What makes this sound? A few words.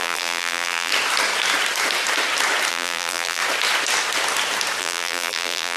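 applause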